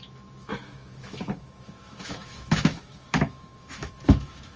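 Several dull knocks and thumps at irregular intervals, the loudest about four seconds in, over a faint steady tone.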